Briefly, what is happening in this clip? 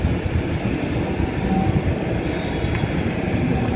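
Steady rumble of an electric train running on the line.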